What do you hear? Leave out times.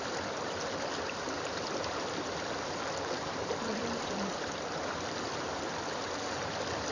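Flowing river stream: a steady rush and babble of water.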